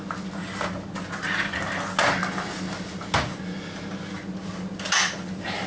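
Handling of a sheet-metal UPS battery module casing: hands rub over the metal, then three sharp knocks come a second or two apart as the casing is set down and its top cover is worked loose.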